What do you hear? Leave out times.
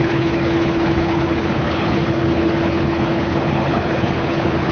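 Honda ST1300's V-four engine idling steadily, a constant even hum.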